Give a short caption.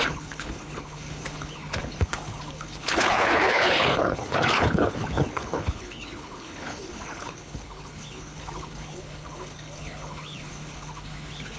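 Greater one-horned rhinoceroses splashing and wading in river shallows at the bank.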